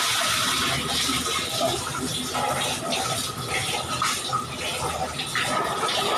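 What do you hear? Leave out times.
Water running from a tap and splashing into a sink, with small clinks and knocks throughout.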